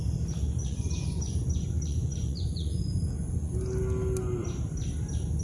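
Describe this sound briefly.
A steady low rumble throughout, with a few short splashes and rustles as fish are worked out of a nylon gill net by hand on weed-covered water.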